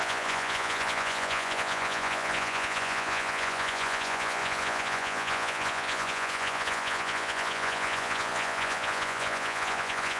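An audience applauding steadily, many hands clapping at once in a dense, unbroken clatter.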